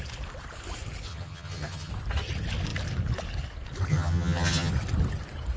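Wind gusting on the microphone as a low uneven rumble, over water rushing and splashing along the hull of a sailboat under sail with its motor off.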